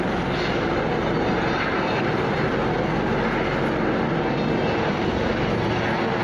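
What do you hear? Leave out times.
Westland Lynx helicopter in flight, its rotors and twin turboshaft engines running with a loud, steady sound.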